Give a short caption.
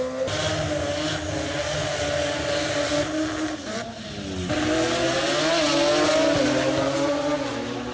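Drag racing car engines at full throttle.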